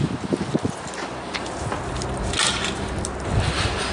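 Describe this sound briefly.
Lumps of charcoal clinking and knocking in a steel mangal grill as they are moved around by hand.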